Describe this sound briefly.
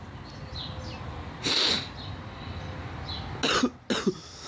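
A man coughing on a hit of cannabis smoke from a hand pipe: two short hisses.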